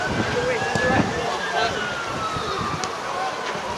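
Open-air football pitch ambience: faint, scattered calls of players, with a faint siren tone that rises slowly over the first second and then falls steadily to the end.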